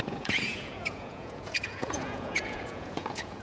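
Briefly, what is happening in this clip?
A long tennis rally on a hard court.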